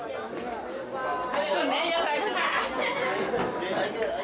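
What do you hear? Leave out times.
Several people chatting at once, their voices overlapping in lively conversation.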